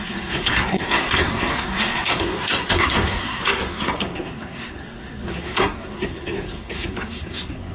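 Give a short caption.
A plastic louvered storage-cabinet door being unlatched and swung open: a string of sharp clicks and knocks.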